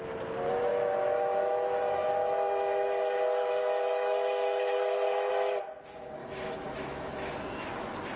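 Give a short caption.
Steam locomotive whistle.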